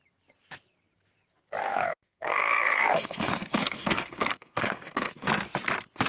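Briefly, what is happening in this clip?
Scattered short clicks.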